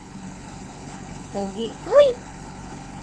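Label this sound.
human voice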